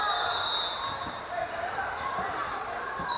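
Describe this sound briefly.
Basketball being dribbled on a hardwood gym floor.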